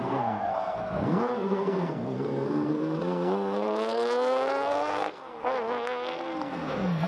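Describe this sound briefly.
Porsche 911 SC rally car's air-cooled flat-six engine revving hard, its pitch climbing under acceleration and falling off the throttle several times.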